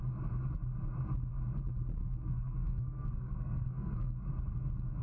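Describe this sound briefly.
Steady rush of wind over a handlebar-mounted GoPro on a road bike at about 24 mph, with the low rumble of the bike's tyres rolling on asphalt.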